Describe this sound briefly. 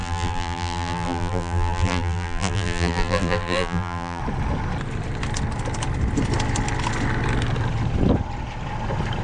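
Wind buffeting the microphone and water slapping against a small fiberglass fishing boat, under a faint steady hum. Scattered clicks and knocks come from gear being handled on deck.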